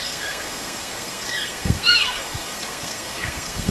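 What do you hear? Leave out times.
A herd of elk cows and calves chirping and mewing: short, high squeaky calls that come in clusters, some bending up or down in pitch. Scattered low thuds come in between.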